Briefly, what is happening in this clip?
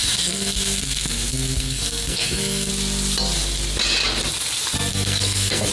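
Minced garlic and dried chiles sizzling in hot oil in a wok, stirred with a metal wok ladle that scrapes and clicks against the pan several times.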